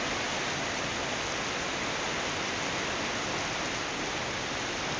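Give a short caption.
River rapids: a loud, steady rush of white water pouring over rocks.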